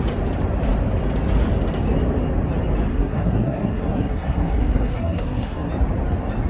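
Coal hopper cars of a BNSF coal train rolling past: a steady rumble of steel wheels on the rails, with a few faint clicks.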